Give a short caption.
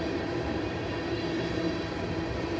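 Empty railroad tank cars of a freight train rolling past, a steady, unbroken noise of wheels running on rail.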